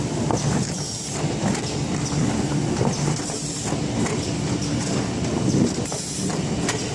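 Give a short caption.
Automatic hardcover case-making machine running at production speed.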